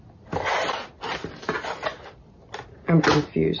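Cardboard and paper rustling and sliding in short bursts as packages are handled inside a cardboard shipping box, followed by a brief murmured voice near the end.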